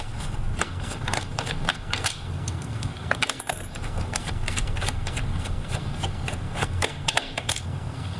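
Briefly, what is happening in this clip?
Small Phillips screwdriver backing screws out of a laptop's plastic bottom cover: a long run of quick clicks and ticks, with tiny metal screws clinking like coins several times.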